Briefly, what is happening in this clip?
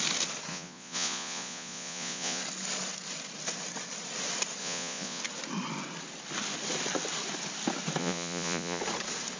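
Steady rushing outdoor noise with irregular rustles and knocks of rubbish being handled and sorted.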